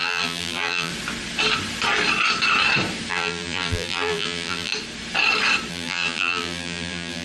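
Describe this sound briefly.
Diced onion, bell pepper and garlic sizzling in garlic butter in a nonstick frying pan, sautéing toward translucent, while a utensil stirs them around, scraping and clicking against the pan in repeated strokes.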